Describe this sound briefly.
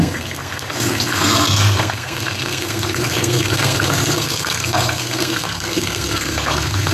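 Chicken pieces frying in shallow oil in a nonstick pan: a steady sizzle full of small crackles and pops.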